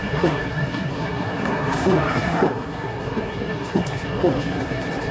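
X10 electric commuter train running, heard from inside the carriage: a steady running noise broken by about four sharp knocks from the wheels on the track, the loudest near the middle.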